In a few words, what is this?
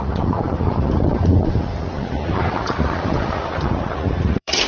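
wind and rain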